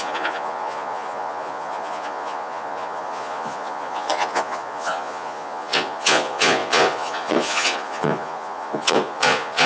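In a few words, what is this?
hammer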